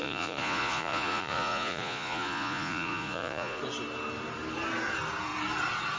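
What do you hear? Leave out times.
Commercial upright vacuum cleaner running steadily while being pushed over soiled carpet to pull out dry soil, a steady motor hum with a high whine over the rush of air.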